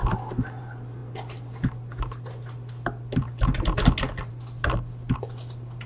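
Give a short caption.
Typing on a computer keyboard.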